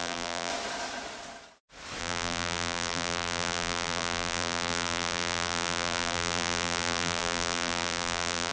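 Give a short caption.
Steady heavy rain pouring.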